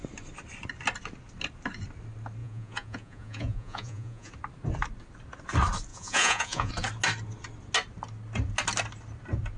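Small plastic clicks and ticks as the instrument cluster's plastic reflector pieces are unclipped and handled, with a brief scrape about five and a half seconds in and one sharp snap about a second later.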